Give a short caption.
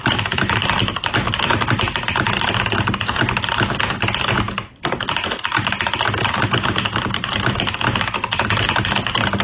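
Steady, fast typing on a 1998 Cherry G80-1800 keyboard fitted with lubed and filmed Cherry MX Black linear switches, plateless, with PBT keycaps.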